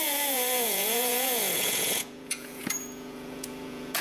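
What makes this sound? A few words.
air ratchet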